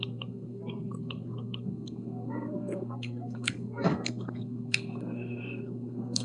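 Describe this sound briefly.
Wet mouth sounds of someone tasting sour liquid candy: scattered lip smacks and tongue clicks.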